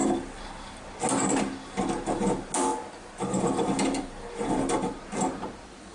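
Metal PCB fixture of a BGA rework station being worked by hand: the jig arms and clamp bracket slide along their rails in several short scraping, rattling bursts, with one sharp metallic click about two and a half seconds in.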